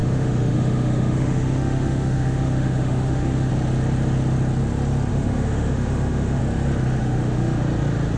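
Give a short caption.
Off-road vehicle engine running steadily at trail speed.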